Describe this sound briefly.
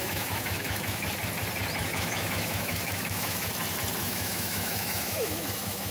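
Belt-driven paddy threshing drum powered by an engine, running steadily with an even rapid pulse while rice sheaves are held against it to strip the grain.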